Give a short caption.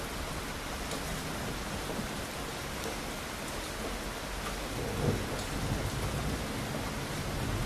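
Steady rain during a thunderstorm, with several low rumbles of thunder that swell and fade.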